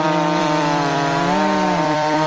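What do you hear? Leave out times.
Two chainsaws, a stock Stihl MS 400 C and a ported Echo 590 with a hammerhead pipe, idling.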